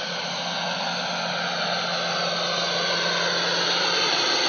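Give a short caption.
Jakadofsky model turbine engine of a scale Westland Scout RC helicopter in flight: a steady high turbine whine with the rotor sound, swelling and fading and shifting in tone as the helicopter flies passes back and forth.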